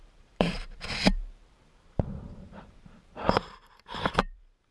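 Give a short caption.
Short scrapes and rubs against a sandstone rock face as a climber moves up it, four loud ones.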